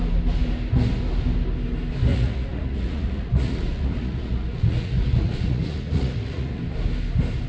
No., Alley, Lane, Section, Zhongyang N. Rd., Beitou Dist., Taipei - Traditional temple ceremony
In front of the temple, Traditional temple activities, Percussion and performing rituals, Crowd cheers, Binaural recordings, Sony PCM D50 + Soundman OKM II
Taipei City, Taiwan, October 2013